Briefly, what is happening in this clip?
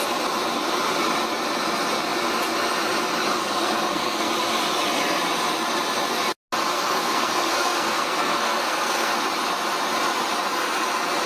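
Hose-fed gas torch burning with a steady rushing hiss while its flame heats a metal strip clamped in a vice.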